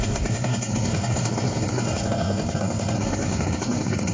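Simonini Mini 2 single-cylinder two-stroke paramotor engine idling steadily at about 1800 rpm with its propeller turning, a fast even beat of firing strokes.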